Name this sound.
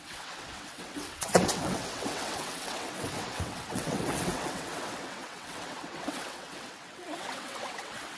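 splash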